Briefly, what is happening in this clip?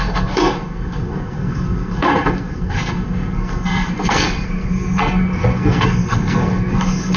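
A few sharp clicks and knocks of hard plastic and metal parts as hose lines and fittings are handled and pushed on in a car's engine bay, over a steady low hum.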